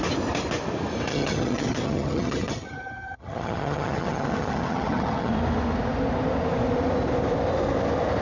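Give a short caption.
Passenger train running on the rails.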